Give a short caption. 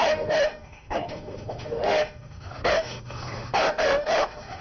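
A dog barking repeatedly: short, sharp barks in irregular runs of several at a time with brief pauses between.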